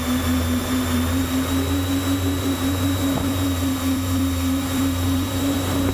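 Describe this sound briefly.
The twin electric motors and propellers of a Multiplex TwinStar RC plane, heard through its onboard camera, running at a steady pitch under a heavy rumble of wind and airframe vibration.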